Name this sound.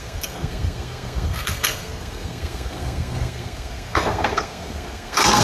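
impact wrench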